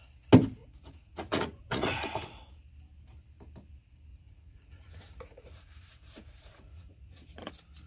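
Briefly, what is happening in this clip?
Scattered small clicks, taps and knocks of parts being handled while the fuel filter is fitted back into the fuel bowl of a Ford 7.3L diesel.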